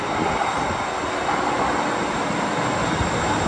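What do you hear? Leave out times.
TriMet MAX light-rail train pulling into an underground station platform, its running rumble slowly growing louder as it draws near.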